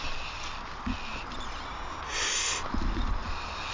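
Mountain bike tyres rolling slowly along a wet, slimy fallen log: a low rumble with a few knocks, and a short hiss a little past halfway.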